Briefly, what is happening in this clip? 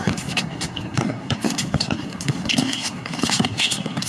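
A basketball being dribbled on an outdoor hard court, repeated bounces at an uneven pace, mixed with the players' sneakers shuffling and stepping as one drives against the other's defence.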